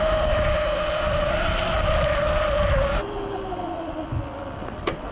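Electric dirt bike's motor whining steadily under throttle over the rumble of wind and tyres. About two and a half seconds in, the throttle is let off and the whine drops to a lower, falling tone as the bike slows to a stop.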